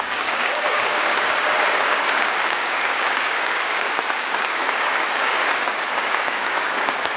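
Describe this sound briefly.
Audience applauding.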